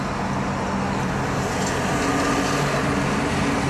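Honda Fit hybrid running with an aftermarket Kakimoto Kai exhaust, heard from inside the cabin as the car pulls away, with a steady low hum over road noise. A slightly higher tone joins about two seconds in.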